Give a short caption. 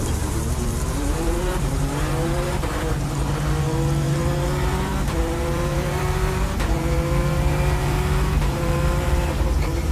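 Peugeot 208 T16 Pikes Peak race car's twin-turbo V6 accelerating hard.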